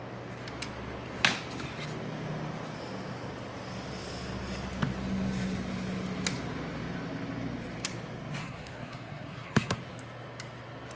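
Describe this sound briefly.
Scattered small clicks and knocks as the opened Asus PN61 mini PC and its circuit board are handled and shifted.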